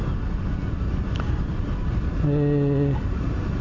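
Honda VTR250's V-twin engine running steadily on the move in traffic, heard through a helmet-mounted microphone with a heavy, even rumble of road and wind noise. A brief held tone cuts in about two and a half seconds in.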